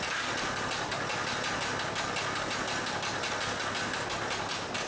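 A light aircraft's piston engine running steadily, with an even, rapid pulsing.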